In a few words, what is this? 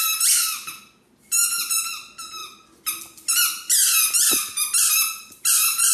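squeaky toy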